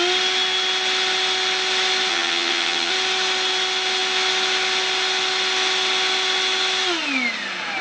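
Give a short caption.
18V cordless handheld vacuum cleaners running one after another, each motor giving a steady high-pitched whine.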